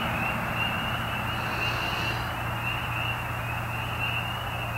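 Frogs calling in a steady chorus of short, high, rising peeps, repeating a few times a second, over a low steady hum.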